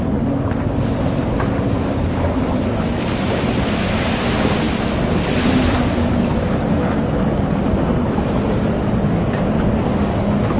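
A boat's engine running steadily under way, with wind buffeting the microphone and the rush of water around the hull; the wind and water noise swells about midway.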